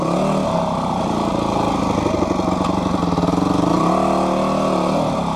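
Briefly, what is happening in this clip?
Yamaha WR250F dirt bike's single-cylinder four-stroke engine revving up and down over and over as the throttle is worked over rough, rocky ground.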